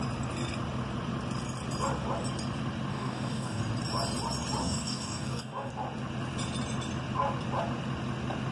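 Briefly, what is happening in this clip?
Pickup truck engine idling steadily with a low hum.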